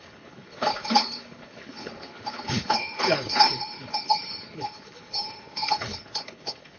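Goats crowding around a hand to feed, with a bell jingling over and over as they jostle, several knocks, and goat calls that fall in pitch about two and a half seconds in.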